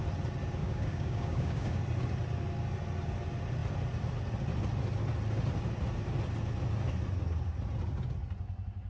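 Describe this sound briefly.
Kubota Sidekick utility vehicle's engine running steadily while plowing snow, heard from the driver's seat.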